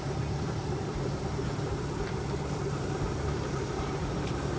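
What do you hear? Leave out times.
A steady mechanical drone with a constant low hum, unchanging throughout.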